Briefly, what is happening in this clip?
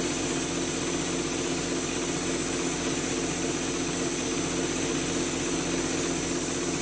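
Drywall hopper texture gun hissing steadily as compressed air sprays mud, over the constant hum of the air compressor that feeds it.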